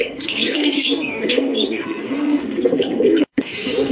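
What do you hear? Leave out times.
Domestic pigeons cooing in a wire loft cage: low, rolling coos that go on throughout.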